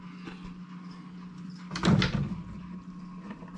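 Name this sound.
sliding door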